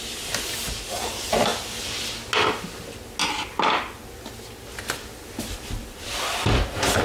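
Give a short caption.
Scattered clicks, clinks and knocks of hand tools and hardware being picked up and handled.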